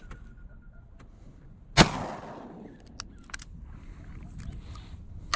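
A single shotgun shot about one and a half seconds in, its report rolling away for about a second. A few sharp clicks follow later.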